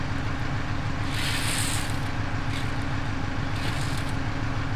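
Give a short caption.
An engine idles steadily throughout. Over it come short bursts of corn seed rattling and pouring out of a planter's plastic seed hoppers.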